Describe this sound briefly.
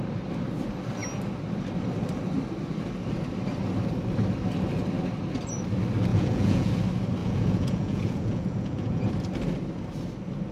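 Car cabin noise while driving.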